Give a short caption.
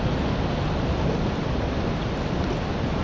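Steady rush of wind on the microphone mixed with small sea waves washing on the shore.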